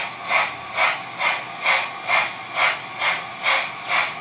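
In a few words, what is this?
model train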